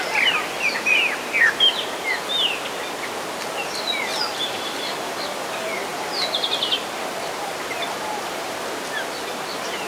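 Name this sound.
bird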